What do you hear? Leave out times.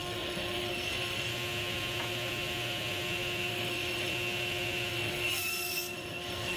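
SawStop table saw running steadily as walnut is cross-cut to length.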